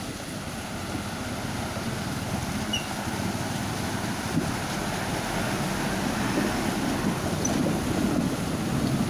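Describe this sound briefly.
Motor vehicles wading through deep muddy floodwater: engines running while water sloshes and splashes around the wheels.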